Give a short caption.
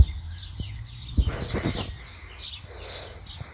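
Small birds chirping in quick, high twitters, with a few dull knocks.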